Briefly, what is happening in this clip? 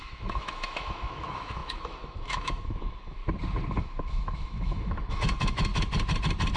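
Airsoft guns firing: a few scattered single shots.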